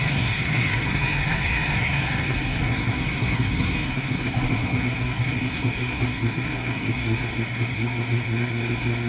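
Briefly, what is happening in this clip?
Snowmobile engine running under way.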